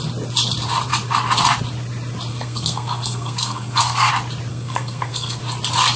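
Cat crunching dry kibble, faint, in three bursts of chewing with short pauses between mouthfuls.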